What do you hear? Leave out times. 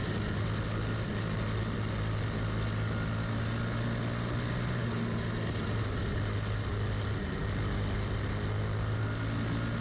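Quarter midget's single-cylinder four-stroke Briggs & Stratton Animal racing engine running hard at high revs, heard onboard, its pitch dipping slightly a few times through the turns.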